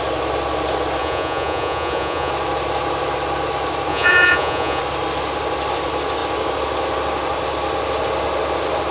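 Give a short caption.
Diesel railcar running along the track, heard from inside the cab: a steady engine and rolling drone.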